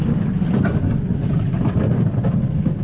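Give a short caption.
Compact tractor engine running steadily while the tractor pulls a rear blade through snow and gravel, with a few light knocks along the way.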